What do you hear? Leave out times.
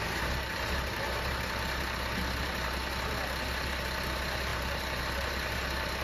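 Large diesel engine of a wheel loader with a tyre-handler arm, idling steadily, with a thin steady whine above the low hum.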